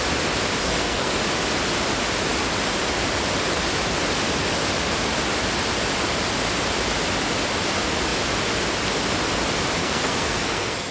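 Steady rushing of water churning in a large waterworks basin. It dips out briefly near the end.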